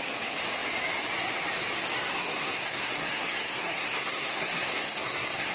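Steady rush of a waterfall, about 6 to 10 metres high, pouring into a pool.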